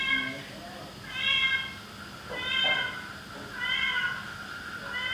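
Cat meowing over and over: five short, high calls, evenly spaced a little over a second apart.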